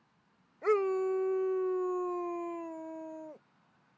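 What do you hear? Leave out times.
Alaskan Malamute giving one long howl, a 'woo' in answer to a fire engine siren.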